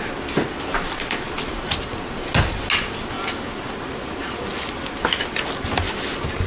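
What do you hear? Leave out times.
Trading cards and card packs handled with gloved hands: a string of scattered light clicks and snaps.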